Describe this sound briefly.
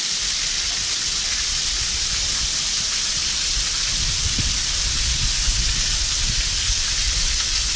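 Water of the Duwili Ella waterfall pouring and spraying past a rock overhang: a loud, steady hiss of falling water and drops striking rock.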